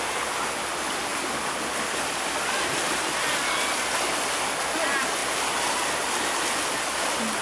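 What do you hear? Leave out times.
Continuous splashing and churning of pond water around an elephant being bathed, a steady wash of water noise.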